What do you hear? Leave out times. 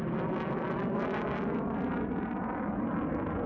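Single Pratt & Whitney F135 afterburning turbofan of an F-35A Lightning II flying a display: a loud, steady jet roar.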